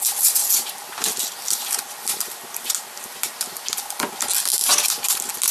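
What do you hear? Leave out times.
Stiff plastic blister packaging crackling and clicking in irregular sharp snaps as it is pried open and pulled off its cardboard backing by hand.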